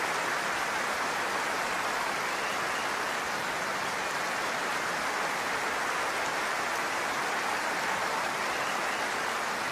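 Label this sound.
applause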